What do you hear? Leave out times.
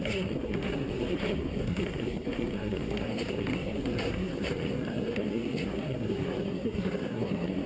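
Steady, loud roar inside the cab of LNER Class K4 steam locomotive No. 61994 working a train uphill: exhaust, running gear and cab rattle blended together.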